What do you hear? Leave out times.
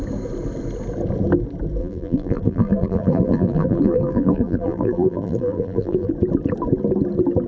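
Scuba diver's regulator breathing heard underwater.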